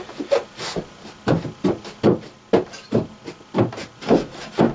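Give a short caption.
A lightweight shower base being worked down into its wooden platform: irregular knocks and thumps against the boards, with scraping and rubbing.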